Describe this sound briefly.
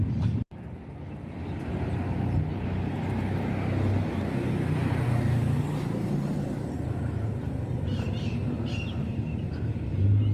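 City street traffic.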